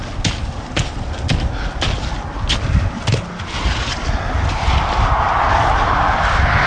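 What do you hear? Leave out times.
Gloved hands scraping and digging wet soil and snow out of a trap bed, with many small clicks and knocks of pebbles and of a steel foothold trap being handled and set into the hole.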